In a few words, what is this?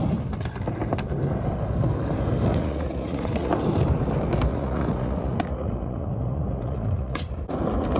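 skateboard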